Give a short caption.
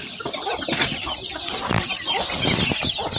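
Hen and chicks clucking and cheeping.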